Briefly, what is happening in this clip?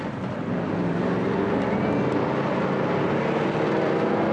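Stock car V8 engines running loud as two race cars pull away, the engine note bending up and down in pitch as they accelerate.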